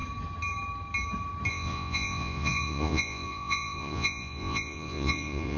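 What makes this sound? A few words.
passenger train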